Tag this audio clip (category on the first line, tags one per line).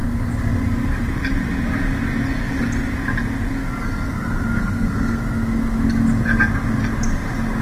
Soundscapes > Nature
phenological-recording
nature
Dendrophone
raspberry-pi
weather-data
data-to-sound
sound-installation
natural-soundscape
modified-soundscape
alice-holt-forest
artistic-intervention